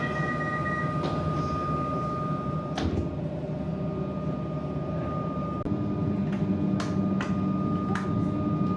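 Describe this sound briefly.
Metro suburban train carriage.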